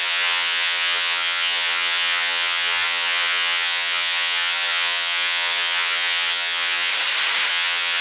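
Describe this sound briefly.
Small waterfall pouring as a thin curtain over a rock ledge and splashing into a shallow pool: a steady hiss of falling water.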